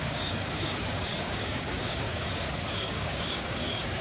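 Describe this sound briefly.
Outdoor insect chorus: a steady high buzz over a low, even rush of background noise.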